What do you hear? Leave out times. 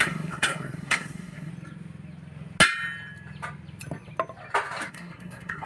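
Hand hammer striking steel tools at the bearing hub of a disc harrow gang.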